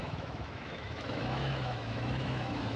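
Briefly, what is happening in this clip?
Heavy, slow-moving road traffic of trucks and cars with engines running, and horns sounding now and then.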